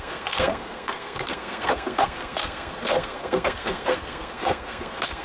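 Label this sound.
drawknife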